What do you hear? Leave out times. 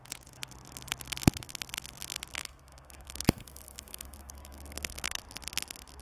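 Standard Fireworks Glitter Glory and Golden Glory ground mines going off.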